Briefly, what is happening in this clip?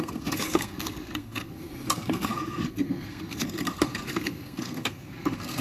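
A stiff plastic card slid along the double-sided adhesive tape under a phone's glass back cover, cutting it free: faint, irregular small clicks and crackles as the tape separates.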